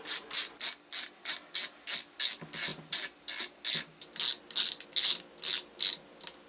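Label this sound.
electric blower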